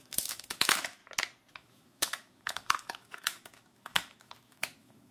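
Kinder Joy egg's plastic packaging crackling and snapping as it is opened and its foil lid is peeled back, a quick run of sharp crinkles that stops about four and a half seconds in.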